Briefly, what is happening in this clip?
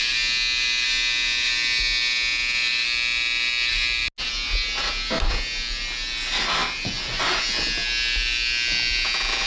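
Handheld electric hair trimmer buzzing steadily as it lines up a beard and hairline.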